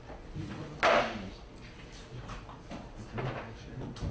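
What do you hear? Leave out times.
Room noise in a quiet classroom.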